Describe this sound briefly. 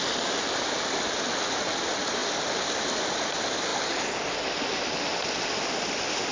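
Small stream of water splashing down over rocks in a steady rush.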